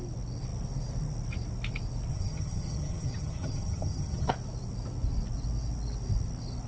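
Insects chirping in a steady, evenly pulsing high drone over a low rumble, with a sharp click about four seconds in.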